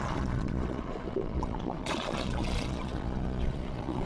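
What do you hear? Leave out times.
Steady wind and water noise on a fishing boat at sea.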